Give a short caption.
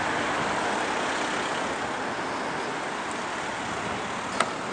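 Steady noise of passing road traffic, with two sharp clicks.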